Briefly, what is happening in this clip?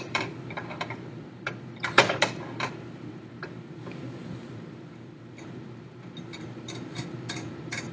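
Riders of an Ohaus triple beam balance being slid along the beams and clicking into their notches while a mass is set.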